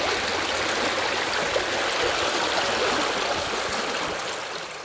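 Steady sound of flowing water, gradually fading out from about three seconds in.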